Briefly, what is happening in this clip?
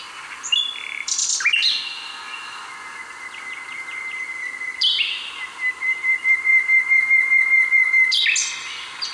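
Two male common nightingales counter-singing, taking turns with short strophes and answering each other with near-identical ones. Several are whistled strophes of repeated notes.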